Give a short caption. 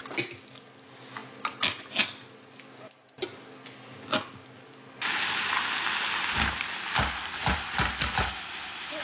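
Rice sizzling as it fries in a cast-iron skillet, while wooden spatulas stir, spread and press it against the pan with repeated knocks and scrapes.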